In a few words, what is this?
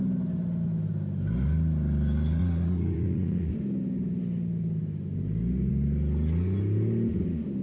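SUV engine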